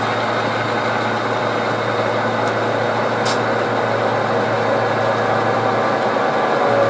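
Steady diesel-engine drone from an HO scale model diesel locomotive while it moves cars during yard switching, with a short tick about three seconds in.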